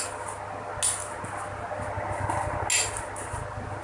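Metal spoon stirring slime in a glass bowl, clinking sharply against the glass three times: at the start, about a second in, and again near three seconds.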